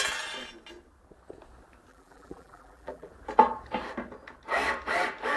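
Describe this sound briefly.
Power drill driving small screws in short trigger bursts.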